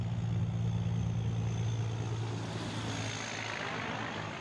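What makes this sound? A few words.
semi truck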